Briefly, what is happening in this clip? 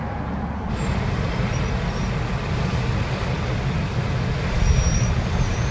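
Heavy-duty pickup trucks towing horse trailers driving past.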